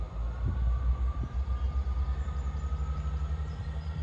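Class 158 diesel multiple unit running away down the line: a low, rapidly pulsing diesel rumble with a faint thin whine above it.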